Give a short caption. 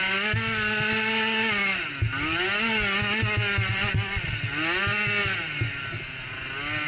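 DRR 90 youth race quad's small engine running hard, its pitch climbing and dropping over and over as the throttle is worked and gears change.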